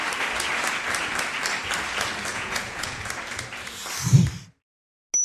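Audience applauding, the clapping thinning out and stopping about two-thirds of the way in. Then a short low thump, a moment of silence, a sharp click with a thin high tone, and a second low thump near the end.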